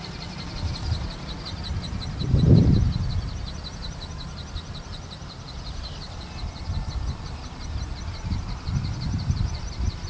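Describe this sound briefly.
Steady high-pitched insect buzzing in a rapid pulse, with gusts of wind rumbling on the microphone.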